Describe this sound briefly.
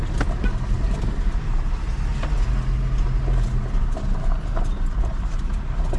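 Jeep Wrangler's engine running steadily as the vehicle rolls slowly, heard from inside the cabin, with scattered light clicks and knocks.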